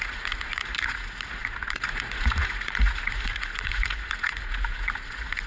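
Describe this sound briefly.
Orange 223 downhill mountain bike running fast down a wet, rocky trail, heard from a helmet camera: a steady rushing noise with a low rumble of wind on the microphone, and many sharp clicks and rattles as the bike and tyres hit rocks and bumps.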